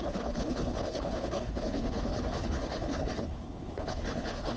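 Pencil shading on paper: fast, even back-and-forth strokes scratching faintly, with a short pause about three and a half seconds in, then a light tap as the pencil meets the paper again and the strokes resume.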